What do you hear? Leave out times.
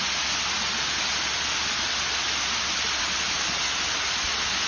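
Waterfall, a steady rushing hiss of falling water, unchanging in level.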